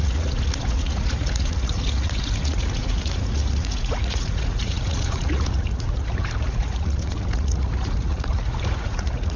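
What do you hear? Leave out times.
Fire crackling with irregular sharp pops over a steady sound of running, pouring water with a low rumble.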